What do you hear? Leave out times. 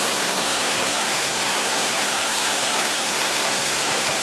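Waterfall cascading down a sloping rock face, a loud, steady rush of white water close by.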